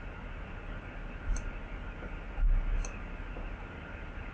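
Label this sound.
computer mouse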